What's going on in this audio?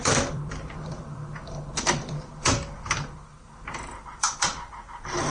15 REWIND START
Recording of a Panasonic NV-J30HQ VCR.
cassette, loop, pack, recording, retro, tape, vcr, vhs